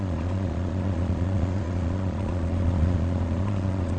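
Steady electrical hum from the recording setup, with a few faint, scattered clicks of a computer mouse.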